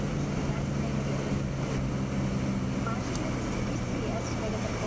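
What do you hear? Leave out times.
Turbocharged BMW E30's M20 straight-six (2.7 bottom end, 2.5 head, Garrett turbo on 7 psi) accelerating hard through the gears, heard from inside the cabin.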